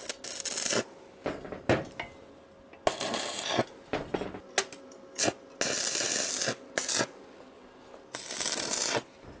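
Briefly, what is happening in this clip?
Electric arc welding on steel: after a quieter stretch with a faint steady hum.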